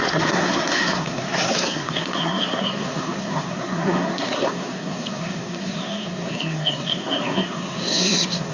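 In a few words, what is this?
gear handling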